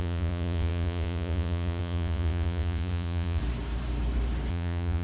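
Steady low machinery hum, unchanging, with a faint even hiss above it.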